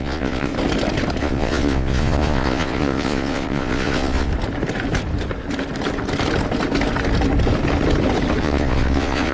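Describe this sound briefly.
Mountain bike riding down a dirt trail: a steady rumble of tyres over dirt and rock, with a constant clatter of small knocks and rattles from the bike.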